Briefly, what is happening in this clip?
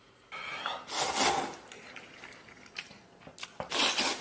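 A man eating a bowl of instant noodles.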